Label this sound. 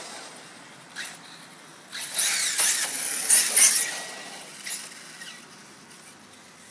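RC car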